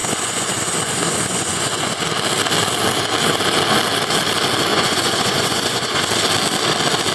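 Stick-welding arc of an E6013 electrode running a flat bead on steel: a steady, fast crackle and sizzle that holds even.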